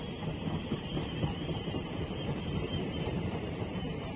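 Indian Railways passenger coaches rolling past: a steady rumble of steel wheels on the rails.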